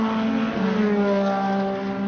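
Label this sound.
race car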